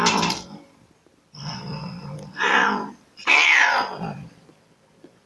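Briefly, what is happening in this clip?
A domestic cat yowling during mating: three drawn-out cries, the third the loudest.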